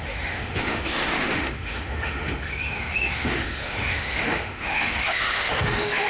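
Radio-controlled cars running on a track.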